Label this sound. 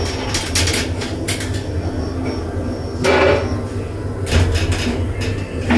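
elevator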